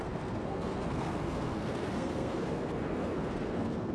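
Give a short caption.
Rapid crackling and popping from the burning warehouse.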